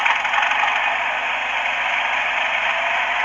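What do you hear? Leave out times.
Diesel engine sound of a Class 31 locomotive from a model locomotive's ESU DCC sound decoder, played through its small speaker.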